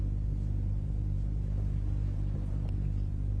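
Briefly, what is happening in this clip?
A steady low hum made of several evenly spaced tones, unchanging throughout.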